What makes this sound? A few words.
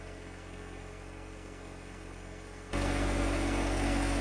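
tractor engine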